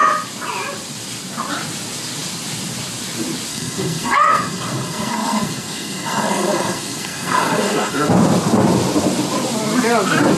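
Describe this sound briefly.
A dog barking, anxious during a thunderstorm.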